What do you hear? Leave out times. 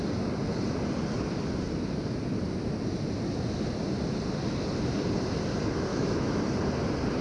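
Steady wind rumble on the microphone over the continuous wash of surf on a sea beach.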